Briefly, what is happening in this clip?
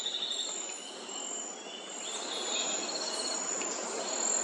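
Forest insects singing a steady, high-pitched drone.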